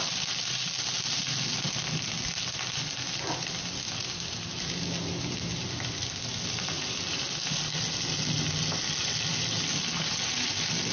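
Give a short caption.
Diced onions sizzling in a frying pan, stirred with a wooden spoon that scrapes and knocks against the pan in scattered sharp clicks.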